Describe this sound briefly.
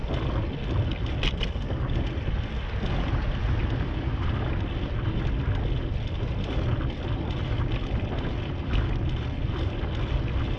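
Steady wind buffeting the microphone of a camera riding on a moving bicycle, with road rumble and occasional light clicks and rattles.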